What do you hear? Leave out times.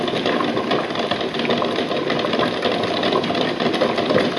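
Water at a rolling boil in a stainless steel pot, bubbling hard, with eggs jostled by the boil rattling and knocking against the pot in a steady fast patter.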